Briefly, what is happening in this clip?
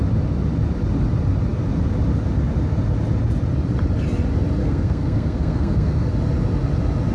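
Airbus A320 airliner in flight shortly after takeoff, heard inside the cabin: a loud, steady low rumble of the jet engines and rushing air, with a faint steady hum above it.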